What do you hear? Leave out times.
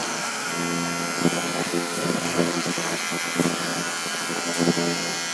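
Corded electric dog clipper running with a steady buzz as it trims the hair around a dog's paw, its hum swelling and fading as the blade moves through the fur, with a few light knocks.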